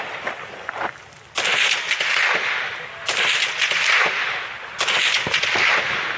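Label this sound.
rifle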